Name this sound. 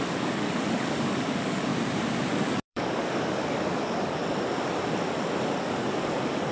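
river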